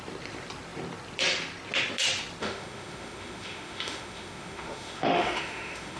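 A drink can being handled at a table. A few sharp clicks come about one and a half seconds in as it is picked up and lifted to drink. A louder knock comes near the end as it is set back down.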